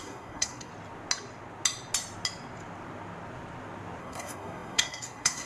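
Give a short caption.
Metal spoons and forks clinking and scraping against ceramic plates as children eat.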